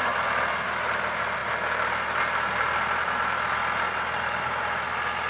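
Farm tractor's diesel engine running steadily under load as it pulls a tine cultivator through the soil, easing slightly as the tractor moves away.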